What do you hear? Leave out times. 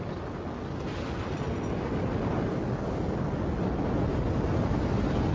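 Rocket launch: a sudden start.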